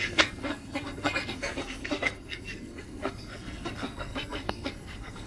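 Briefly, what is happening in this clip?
A small group of domestic ducks quacking in short, quick calls as they forage on grass.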